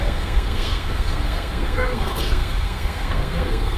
In the square of the temple, Old man, Traffic sound, bird, Play chess and chat
Hsinchu County, Taiwan, 17 August